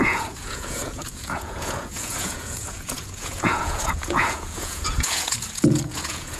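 Four short calls from an animal, spaced irregularly over a few seconds, over steady outdoor background noise.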